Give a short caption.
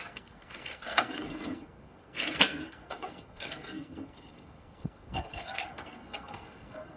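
Irregular metal clinks and knocks, some ringing briefly, with a jangle of chain, from work on a car's rear axle slung from an engine hoist's chain.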